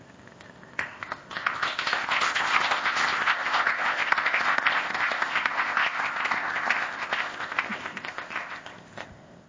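An audience applauding: a few claps about half a second in, swelling into full applause, then dying away shortly before the end.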